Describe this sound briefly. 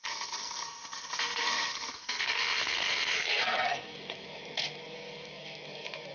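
Small scraper cutting inside a hollow form of wet spalted beech turning on a lathe.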